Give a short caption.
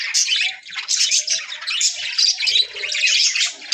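A flock of budgerigars chattering without a break, a dense mass of fast, high chirps.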